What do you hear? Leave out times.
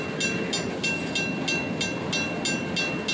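A WCH mechanical crossing bell ringing with steady, even strokes, over the rolling rumble and clatter of empty freight hopper cars passing on the rails.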